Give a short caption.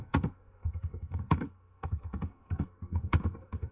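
Typing on a computer keyboard.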